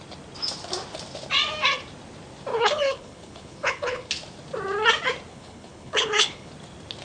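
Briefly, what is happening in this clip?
Bengal cats meowing: a run of about eight short meows, some bending up or down in pitch.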